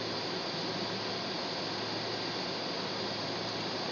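Airliner cabin noise on the ground before take-off: the jet engines at idle and the cabin air, heard from inside the cabin as a steady, even rush with a constant low hum.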